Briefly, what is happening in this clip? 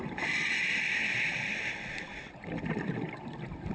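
Underwater noise of a scuba dive picked up through the camera's housing.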